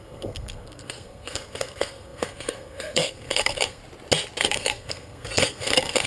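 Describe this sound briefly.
Footsteps crunching and snapping through dry bracken and twigs.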